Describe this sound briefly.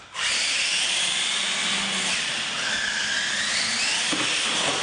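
Electric R/C monster trucks racing flat out on a concrete floor: a steady hiss of motors and tires, with high motor whines rising and falling as the throttle changes.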